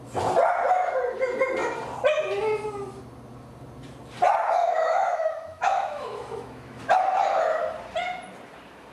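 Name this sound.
vocal cries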